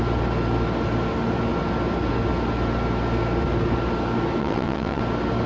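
Steady hum and hiss of an underground subway platform with a Tokyo Metro 10000 series train at it, carrying a faint, steady high-pitched whine throughout.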